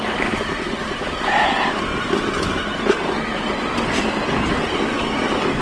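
Steady rushing riding noise of a Focus Thron2 6.8 electric mountain bike climbing a dirt trail under motor assist, with a couple of sharp clicks from the bike about two and a half and three and a half seconds in.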